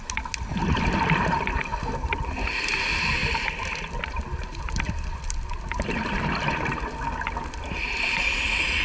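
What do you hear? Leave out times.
Scuba diver breathing through a regulator underwater.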